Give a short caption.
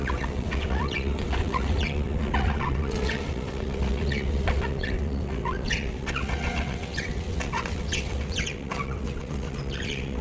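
Budgerigars chirping in many short, quick calls scattered throughout, over a steady low hum.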